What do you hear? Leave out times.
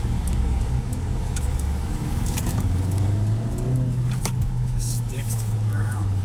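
2020 Mercedes-AMG CLA 45's turbocharged 2.0-litre inline-four running with a steady low drone.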